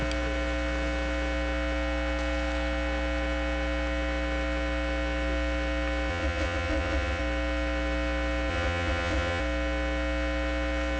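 Steady electrical mains hum on the sound system: a low drone with several fixed higher tones above it.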